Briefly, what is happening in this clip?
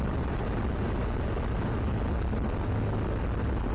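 Zenith CH701's engine and propeller droning steadily, heard inside the cockpit in flight.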